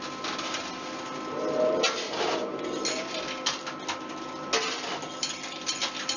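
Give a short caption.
Coins clinking and clattering as they drop onto and shift across the playfield of an arcade coin pusher machine: many irregular metallic clicks over a steady hum of held tones from the arcade.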